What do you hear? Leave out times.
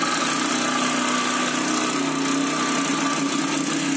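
Plate compactor's Honda 5 HP single-cylinder four-stroke petrol engine running steadily, with the belt-driven plate vibrating as it compacts loose soil.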